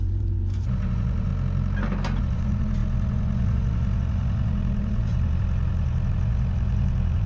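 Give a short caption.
Dump truck engine running with a heavy, rattling rumble.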